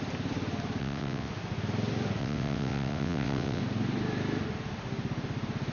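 A motor engine running steadily with a fast low throb, growing louder about one and a half seconds in and easing off again near the end.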